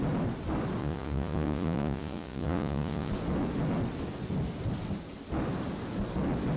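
Thunderstorm: loud rolling thunder over heavy rain, the rumble swelling and easing several times.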